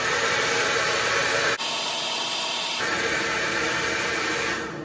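Hand-held hot-air blower running with a steady rushing hiss, blowing heat onto the battery's NTC temperature sensor to trip the BMS high-temperature charge protection; it stops shortly before the end.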